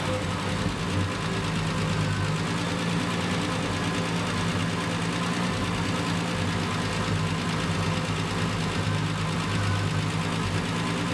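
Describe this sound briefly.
1973 Triumph TR6's straight-six engine idling steadily with its air cleaners off, running while the airflow through its twin carburettors is checked for balance.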